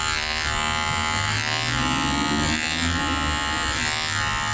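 Electric hair clippers buzzing steadily while cutting a man's hair, the buzz rising and falling slightly about once a second.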